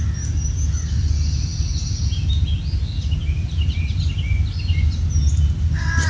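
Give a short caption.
Birds calling outdoors.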